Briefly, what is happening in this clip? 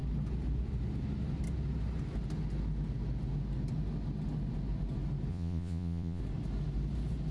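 A car driving on a wet road, heard from inside the cabin: a steady drone of engine and tyres.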